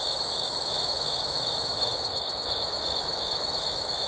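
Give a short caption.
Steady insect chorus: a continuous, high-pitched pulsing trill, with short buzzy bursts higher up now and then, over a faint low background rumble.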